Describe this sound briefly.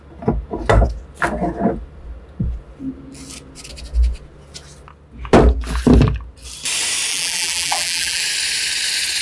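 Rusty steel rifle parts knocking and clattering as they are handled and set in a plastic tub of liquid, with some splashing.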